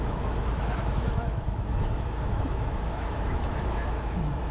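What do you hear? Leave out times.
Steady low rumble of a motorbike or scooter being ridden, engine and wind together.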